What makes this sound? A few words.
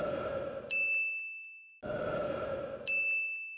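burp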